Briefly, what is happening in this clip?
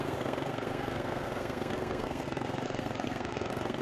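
Small motorcycle engine running steadily at an even speed.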